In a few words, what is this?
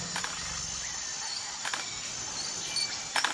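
animal growl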